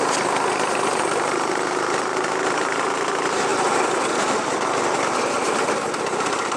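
Go-kart's small engine running under throttle, heard from the driver's seat, with a dense steady rushing noise over it.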